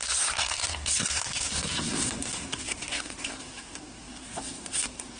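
Foil trading-card pack wrapper crinkling as it is handled and pulled open, loudest in the first half. Then quieter handling of the cards, with light scattered clicks as they are shuffled through.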